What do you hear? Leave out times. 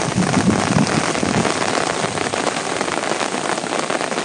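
Heavy rain pouring steadily onto flooded ground and puddles, an even, unbroken wash of sound.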